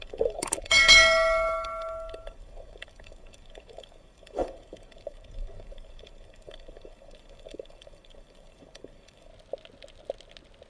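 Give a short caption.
Muffled underwater reef ambience recorded through a GoPro housing: a steady dull hum with scattered small clicks and crackles.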